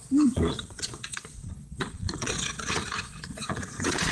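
Cardboard candy box being handled and pulled open: irregular small clicks and crinkles, with a louder rustle about four seconds in.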